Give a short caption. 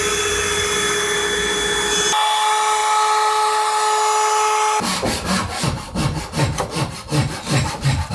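Compact Makita router running steadily as it cuts a wooden door-frame board.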